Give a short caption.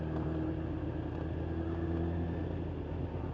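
Motorcycle engine running steadily at road speed, its note rising and falling a little with the throttle, under wind and road noise.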